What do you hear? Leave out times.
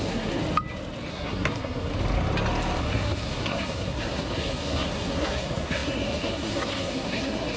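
Egg and diced ham sizzling in a hot iron wok, stir-fried for fried rice. A metal spatula and ladle scrape and clink against the wok in quick, uneven strokes.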